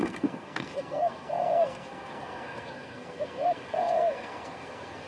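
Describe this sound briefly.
Spotted dove cooing.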